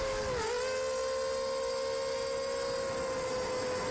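Brushless motors spinning six-inch Gemfan 6030 propellers on a 250-size FPV quadcopter, whining steadily in flight, recorded on board. The pitch dips briefly about half a second in, then holds level.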